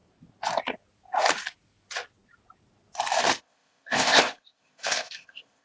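Pages of a book being turned and handled: about six short rustling, crunching bursts, each cut off sharply into dead silence as video-call audio does.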